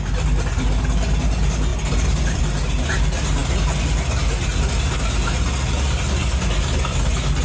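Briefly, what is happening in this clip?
Hot rod roadster's engine running at low speed as the car is driven slowly up and backed into the garage.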